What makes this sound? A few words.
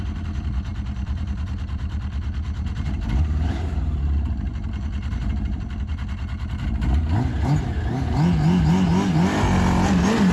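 snowmobile engine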